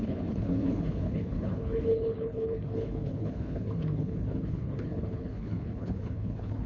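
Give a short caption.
Heritage passenger train moving along a station platform.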